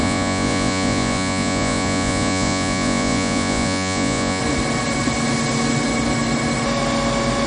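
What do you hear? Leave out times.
Heavy Hankook CNC lathe turning a forged-steel spindle with a carbide insert under flood coolant: a steady machine drone with several steady whine tones.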